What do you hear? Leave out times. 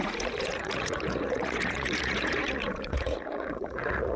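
Rushing, bubbling water heard underwater through the camera housing, as a scuba diver plunges in from a dive boat and is wrapped in a cloud of air bubbles.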